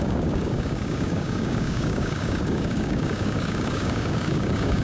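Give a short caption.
Ford tractor's engine running steadily under load as it pulls a two-furrow mouldboard plough through the soil.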